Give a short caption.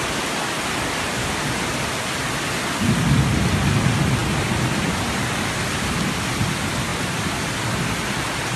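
Torrential rain pouring down in a steady, heavy hiss.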